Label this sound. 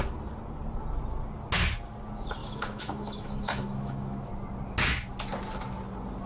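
air rifle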